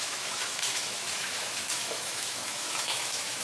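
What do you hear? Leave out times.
Steady sizzle of sausage and onions frying in a skillet, with a few faint pops.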